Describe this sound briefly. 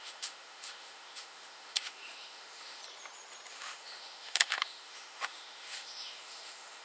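Hands working gritty, stony soil around seedlings, giving scattered small clicks and scrapes of stones.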